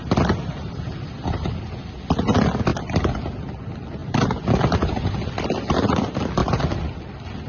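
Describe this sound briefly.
Fireworks display.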